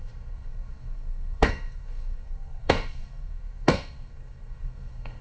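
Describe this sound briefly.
A hatchet chopping through a pheasant's wing on a cloth over concrete: about eight sharp chops, irregularly spaced.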